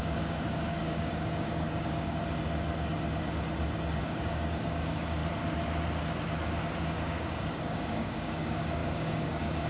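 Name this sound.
tractor engine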